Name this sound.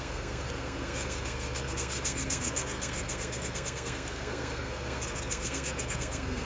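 marker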